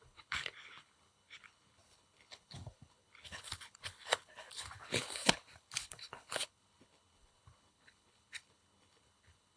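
Thin clear plastic mold tray crackling and clicking as fingers peel and press soft sweet dough out of its shapes. A dense run of crackles lasts about six seconds, followed by a few scattered ticks.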